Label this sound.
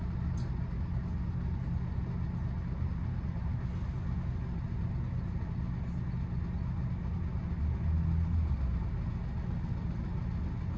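bus engine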